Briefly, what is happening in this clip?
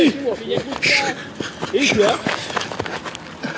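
Men's voices calling out and laughing.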